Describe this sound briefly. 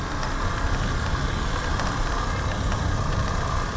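Yamaha FZS motorcycle riding along a dirt farm track: its single-cylinder engine runs under a heavy, irregular wind rumble on the microphone.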